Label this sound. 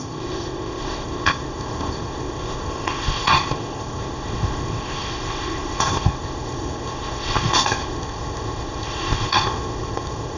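flour sieve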